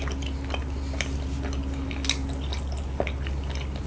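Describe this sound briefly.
Close-miked chewing of soft half-moon rice cakes (bandal-tteok): scattered small, wet mouth clicks and squelches over a steady low hum.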